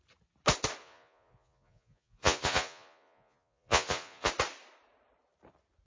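Gunfire from a 3-gun match stage: about ten sharp shots in quick strings, a pair about a second in, four fast shots near the middle, then two more quick pairs a little later, each with a short echo.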